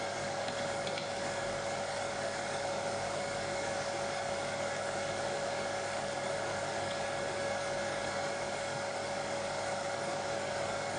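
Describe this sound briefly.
230 V induction motor running at speed, its magnet disc dragging the thick aluminium disc of a DC generator without contact, the generator turning under the load of three lit bulbs. It gives a steady whine with one strong steady tone and a higher tone that wavers slightly.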